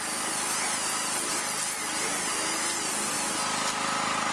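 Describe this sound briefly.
Electric random orbit sander switching on abruptly and running steadily, its sanding disc scrubbing over a car's painted body panel.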